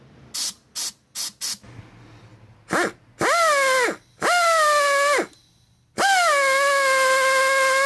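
Pneumatic drill drilling out a broken exhaust stud from an engine's cylinder head, run in stop-start bursts to clear the shavings. First come four short hisses, then three runs of a steady whine over air hiss; each dips in pitch as the bit bites, and the last run lasts about two and a half seconds.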